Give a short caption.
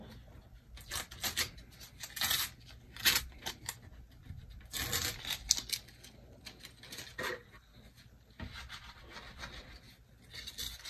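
Hand sanding on a pinball playfield, a sanding block rubbed over the filled wood around the inserts to level it flush.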